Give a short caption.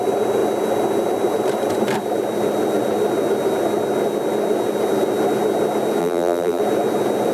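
Old top-loading washing machine running from a variac, its motor and spinning drum whirring steadily with a constant hum.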